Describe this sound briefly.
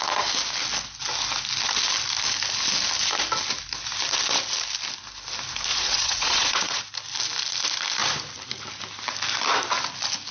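Plastic bubble wrap crinkling and rustling as it is unwrapped by hand, in irregular bursts.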